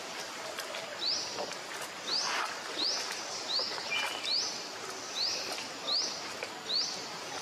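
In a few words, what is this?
chirping call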